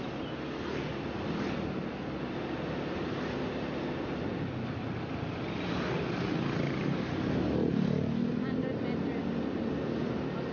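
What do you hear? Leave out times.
Road traffic heard from a moving motor scooter.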